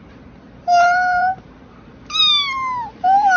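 Kitten meowing three times: a steady meow about half a second in, a longer meow that falls in pitch, then a third that rises and falls near the end.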